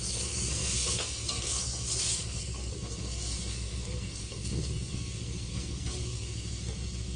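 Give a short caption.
Chicken pieces sizzling in a pan in fish sauce over a low flame.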